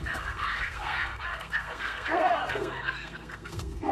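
Baboons screaming, a run of harsh, overlapping calls that rise and fall in pitch: the alarm of a panicking primate cornered by a leopard.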